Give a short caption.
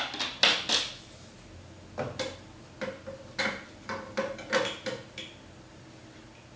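Plastic marble-run track pieces being fitted and snapped onto a plastic-tube framework.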